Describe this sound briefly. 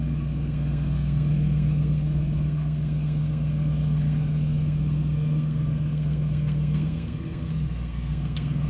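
1988 Chevrolet Caprice Classic's V8 running without catalytic converters, a loud, steady low exhaust drone with a few brief dips as the car moves slowly.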